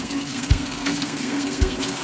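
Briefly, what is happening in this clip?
Kitchen faucet running into a stainless steel sink, the stream splashing as it is cupped by hand to the mouth.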